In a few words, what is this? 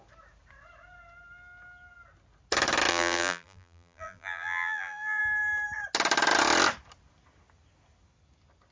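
palm nailer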